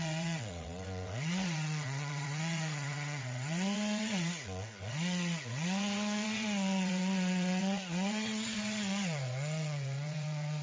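Two-stroke chainsaw cutting into a large beech trunk at high revs, its pitch dipping and recovering again and again as the chain loads in the cut and the throttle is eased. Near the end the engine drops off.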